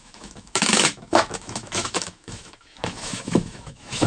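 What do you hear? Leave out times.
Tape being pulled off the roll in several rasping strips and pressed onto a cardboard box, with clicks and knocks from the box being handled.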